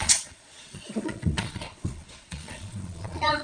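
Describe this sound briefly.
A small child blowing kisses: a scattered run of light lip-smack clicks.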